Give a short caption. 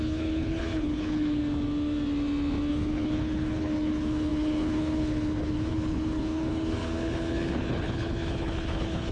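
Sport bike engine heard from on board while riding, held at a steady fairly high pitch that wavers slightly up and down with the throttle, over a constant rush of wind.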